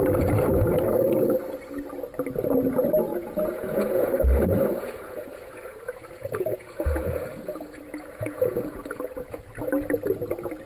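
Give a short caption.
Muffled underwater sound of a swimming pool picked up by a submerged camera.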